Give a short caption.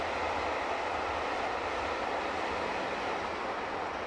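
A diesel train approaching and passing.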